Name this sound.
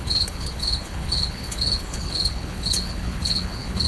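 cricket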